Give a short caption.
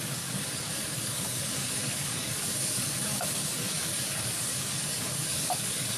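Chayote and tempeh stir-frying in a pan, sizzling steadily while a wooden spatula turns them.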